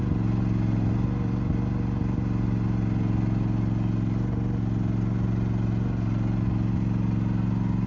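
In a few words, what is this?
excavator engine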